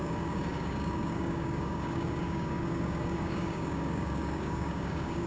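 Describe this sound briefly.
Valtra T202 tractor's six-cylinder diesel engine running steadily under load while pulling a seven-furrow reversible plough, heard up close.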